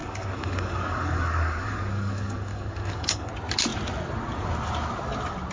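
Cabin noise inside a moving Hyundai County-based motorhome: a steady low engine and road drone. Two sharp clicks, about half a second apart, come a little past three seconds in.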